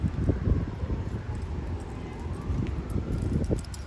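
Outdoor ambience with a steady low wind rumble on a phone microphone and irregular soft thumps from walking and handling the phone.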